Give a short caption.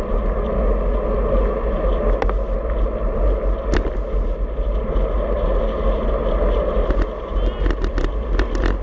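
Wind buffeting a handlebar-mounted action camera's microphone on a moving road bike, with a steady rush of tyre and road noise.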